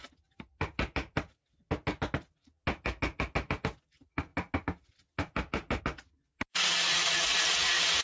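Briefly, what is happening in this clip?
An electric angle grinder with a sanding disc runs steadily as it sands a small piece of wood.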